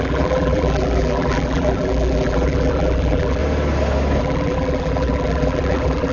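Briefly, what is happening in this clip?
Branson 4520 compact tractor's diesel engine running steadily while it pulls a box blade across dirt, with a steady whine over the engine note.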